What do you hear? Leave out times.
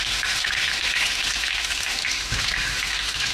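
Breaded pork chops frying in hot oil in a pan.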